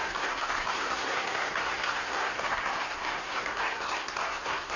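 A crowd applauding: many hands clapping steadily.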